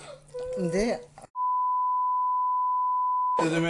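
Laughing talk cut off about one and a half seconds in by an edited-in censor bleep: one steady, high, pure beep of about two seconds over total silence, blanking out a spoken word. It stops abruptly and the talk resumes.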